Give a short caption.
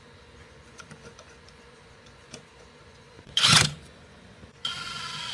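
Scattered light clicks and clinks of metal screws and a plastic pump housing being handled.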